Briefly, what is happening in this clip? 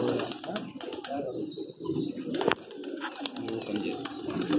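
Domestic pigeons cooing, several birds overlapping in a continuous low murmur, with a few sharp clicks mixed in.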